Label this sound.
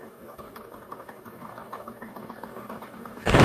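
model cannon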